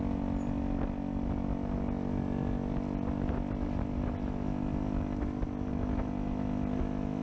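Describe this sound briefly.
Yamaha YZF-R125's single-cylinder four-stroke engine running while riding.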